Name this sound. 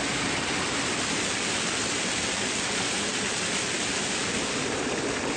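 stream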